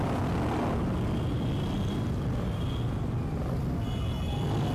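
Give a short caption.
Motorcycle engines and surrounding road traffic heard from a motorcycle moving slowly in dense traffic.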